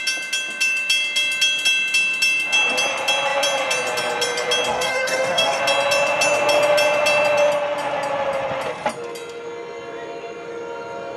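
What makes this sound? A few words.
train horn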